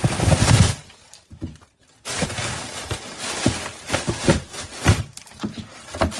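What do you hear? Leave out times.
Vacuum-sealed plastic packs of frozen meat being handled and set down on a tabletop: crinkling plastic with repeated dull thuds and knocks as the hard frozen packs hit the table and each other.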